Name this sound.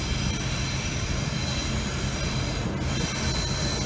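freight train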